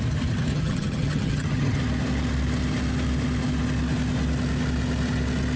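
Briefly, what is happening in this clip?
Boeing B-29 Superfortress's Wright R-3350 18-cylinder radial engines running at low power, propellers turning, in a steady heavy drone.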